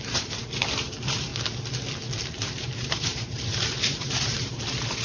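Small plastic bags of diamond painting drills, joined on a strip, crinkling and rustling as they are handled, with many fine clicks throughout.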